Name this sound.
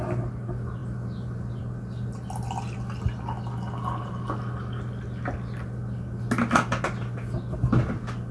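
pouring liquid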